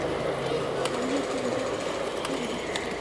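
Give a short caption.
Garden-scale model trains running on outdoor track.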